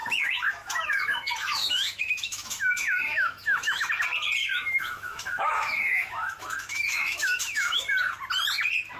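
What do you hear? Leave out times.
White-rumped shama singing.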